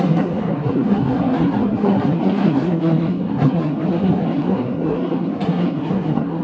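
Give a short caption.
New York subway train (Q line) heard from inside the car, running across the Manhattan Bridge.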